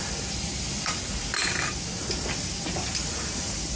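Two sharp clicks, about a second and one and a half seconds in, the second louder, from the plastic fittings of dental suction hoses being handled, over faint steady room noise.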